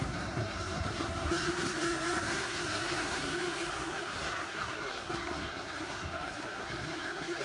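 Nitro-fuelled glow engines of radio-controlled unlimited hydroplane models racing on the water, a steady high-pitched whine that wavers slightly in pitch as the boats run the course.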